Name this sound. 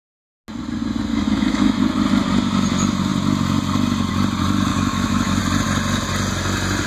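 motorcycle engine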